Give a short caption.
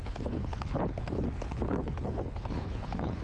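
A horse's hooves striking a grass track in a steady run of hoofbeats, with wind rumbling on the microphone.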